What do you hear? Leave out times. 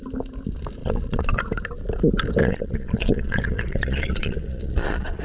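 Underwater water noise: water swishing and gurgling around the camera with a low rumble and many scattered clicks and pops.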